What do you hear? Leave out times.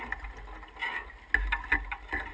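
Sailboat under way: wind buffeting the microphone in gusts over water wash along the hull.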